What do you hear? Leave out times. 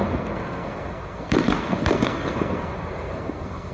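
Fireworks bursting in the sky.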